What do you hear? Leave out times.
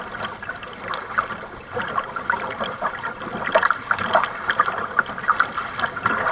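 Water splashing and slapping against a plastic sit-on-top kayak's hull as it is paddled.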